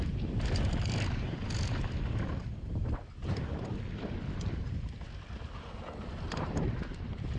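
Wind buffeting an action camera's microphone as a mountain bike rides fast down a dirt track, with tyre noise on loose dirt and a few sharp rattles from the bike about a second in, near two seconds in and again near seven seconds in.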